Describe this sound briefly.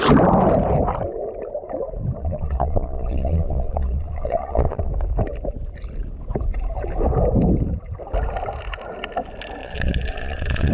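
Water heard underwater while snorkelling.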